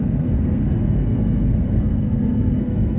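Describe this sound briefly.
Airliner's jet engines and rushing air heard inside the cabin during descent: a loud, steady drone with a few faint held tones in it.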